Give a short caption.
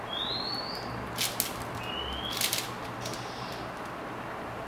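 A 4x4 speedcube being turned fast in the hands: irregular bursts of plastic clicking and clacking from the layer turns.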